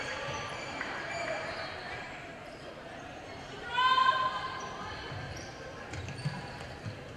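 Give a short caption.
Futsal ball being kicked and bouncing on a hardwood court, with short knocks scattered through.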